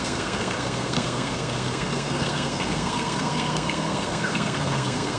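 Aquarium water trickling and splashing steadily, with small scattered drips and ticks. A faint low hum comes in about one and a half seconds in.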